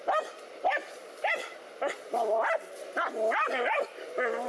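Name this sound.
dog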